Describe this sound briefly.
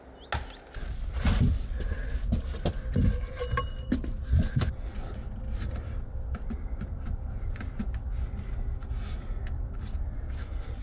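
Hammering on log timbers.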